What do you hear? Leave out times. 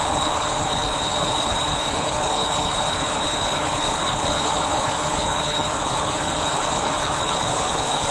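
Walkera Voyager 3 quadcopter's electric motors and propellers whining steadily as it flies, heard from its own onboard camera, with wind rumble on the microphone.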